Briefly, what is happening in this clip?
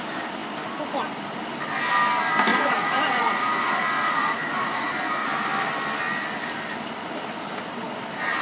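People's voices talking on and off.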